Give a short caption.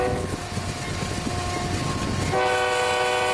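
Freight train's diesel locomotives running past with a steady rumble of engines and wheels.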